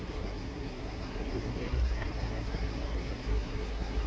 Sound effects > Other mechanisms, engines, machines
20250515 1633 laptop noise phone microphone
atmophere, recording, field